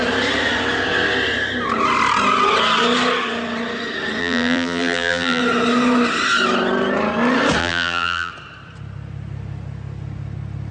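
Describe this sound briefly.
Car drifting in circles, its tyres squealing and its engine revving up and down.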